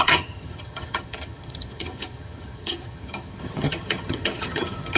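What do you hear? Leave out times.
Screwdriver working screws out of a steel computer-case bracket: scattered, irregular metallic clicks and ticks.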